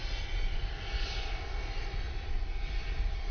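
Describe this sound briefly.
IAI Gulfstream G150 business jet's twin turbofans running up for take-off.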